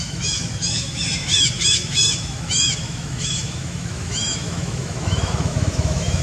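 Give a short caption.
Baby macaque squealing.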